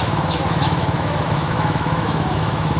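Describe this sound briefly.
Ashy woodswallows calling at the nest.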